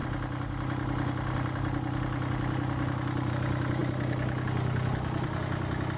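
Sailboat's inboard marine diesel engine idling steadily, being warmed up before an oil change.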